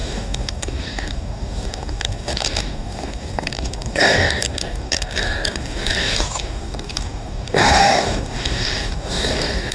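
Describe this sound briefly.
Long-nosed pliers working a lure's hook out of a northern pike's mouth: a few sharp metal clicks with two short rustling scuffles between them.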